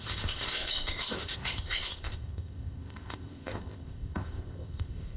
Sound effects > Objects / House appliances
Junkyard Foley and FX Percs (Metal, Clanks, Scrapes, Bangs, Scrap, and Machines) 128
Ambience, Bang, Junk, Metal, Metallic, Robot, waste